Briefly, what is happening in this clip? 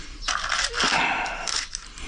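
Metal roof rack parts being handled and fitted: scattered clinks, knocks and rattles at irregular intervals, with a few louder knocks.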